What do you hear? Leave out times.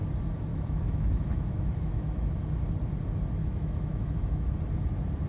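Steady low rumble of engine and road noise inside a tractor-trailer cab cruising at highway speed.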